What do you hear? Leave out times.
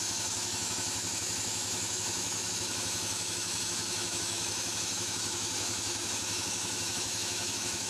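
ATV-mounted electric winch running steadily under power, spooling steel cable onto its drum, over the Yamaha Grizzly 700's idling engine.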